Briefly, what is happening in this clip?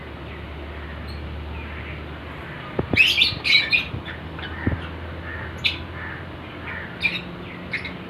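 Lovebirds calling with short, shrill chirps at irregular intervals, now and then in quick runs of several calls.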